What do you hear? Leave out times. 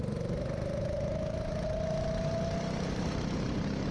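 Phatmoto Rover's 79cc four-stroke single-cylinder engine running.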